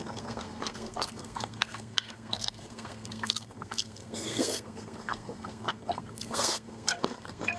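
Close-up eating sounds: wet chewing and lip smacks, with a wooden spoon scraping and tapping on a porcelain plate, in many short clicks. A faint steady hum runs underneath.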